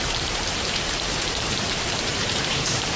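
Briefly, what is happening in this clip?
Steady rain: a quiet, even hiss of falling rain with scattered light ticks of individual drops.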